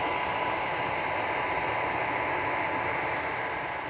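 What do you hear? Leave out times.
Ilyushin Il-62's four rear-mounted jet engines running at taxi power, a steady high whine over a dense rumble.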